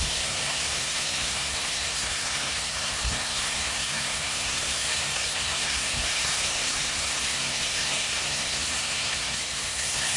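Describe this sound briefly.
Whole flour-dredged snapper deep-frying in hot vegetable oil over high heat, a steady crackling sizzle.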